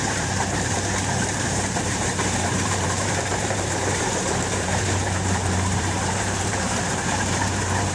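Tracked rice combine harvester running while it cuts standing rice: a steady engine hum under an even rush of mechanical noise, loud and unchanging throughout.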